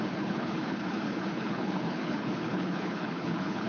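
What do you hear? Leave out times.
A freight train of double-stack intermodal well cars rolling past steadily, with a continuous rumble of steel wheels on rail.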